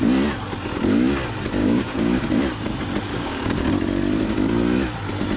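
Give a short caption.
KTM 300 XC-W two-stroke dirt bike engine ridden at low speed, the revs rising and falling over and over as the throttle is opened and closed, with short dips in between.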